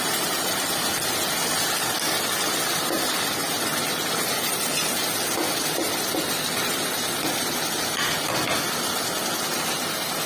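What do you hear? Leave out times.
Chopped tomatoes and onions sizzling steadily in a pot on the stove.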